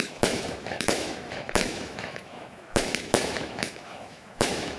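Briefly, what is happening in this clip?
Consumer firework battery (cake) firing aerial shots that burst overhead.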